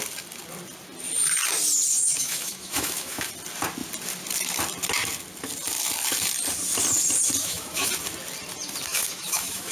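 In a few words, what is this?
cling film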